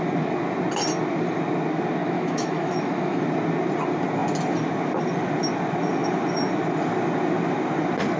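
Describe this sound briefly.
Light clicks and clinks of small parts being handled during work on a baitcasting reel.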